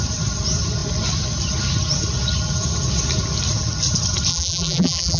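Low steady rumble with faint high chirps, then, about three and a half seconds in, a short burst of dry crackling and rustling with a few louder knocks, lasting under two seconds.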